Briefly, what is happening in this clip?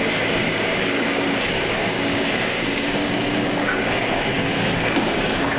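Garden hose with a spray nozzle washing down a large yellowfin tuna on a wooden cleaning table: a steady rush of spraying water. A low hum comes and goes underneath.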